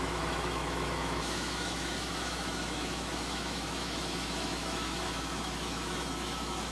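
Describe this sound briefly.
Lucas swing-blade sawmill's petrol engine running while its circular blade cuts through a log.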